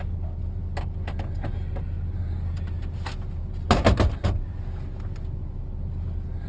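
Van engine idling, heard from inside the cab, with scattered light clicks and a quick cluster of sharp clicks and knocks about three and a half seconds in.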